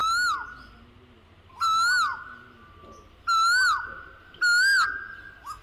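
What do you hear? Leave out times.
Asian koel calling.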